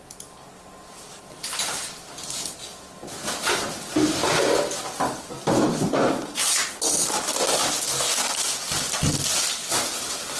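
Shrink-wrapped trading-card hobby box being unwrapped: a box cutter slits the cellophane and the plastic film tears and crinkles in a series of scratchy swishes, starting about one and a half seconds in.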